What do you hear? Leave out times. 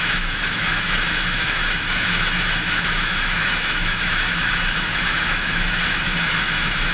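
Steady rush of tyre and wind noise from a car cruising at highway speed, with a low rumble beneath.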